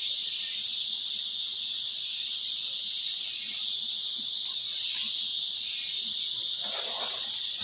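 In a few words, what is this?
insects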